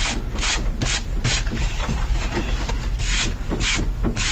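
A hand brushing eraser crumbs off a sheet of drawing paper: short swishing strokes, four in quick succession, then after a pause of about two seconds, two more.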